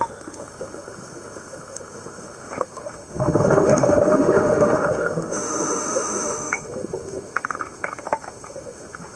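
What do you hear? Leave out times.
A scuba diver breathing through a regulator underwater.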